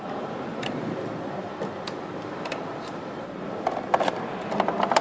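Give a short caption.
Assembly-line hum with scattered sharp clicks and taps of motorcycle parts being fitted by hand.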